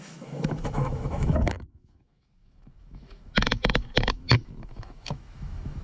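Handling noise from the camera being moved and repositioned: a rumbling rustle about a second in, a short drop-out, then a quick run of sharp clicks in the middle as the mount is set.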